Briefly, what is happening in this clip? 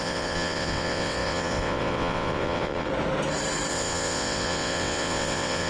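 Handheld laser welder with a seam-cleaning nozzle post-cleaning a weld bead: a steady hiss with a high, several-note whine.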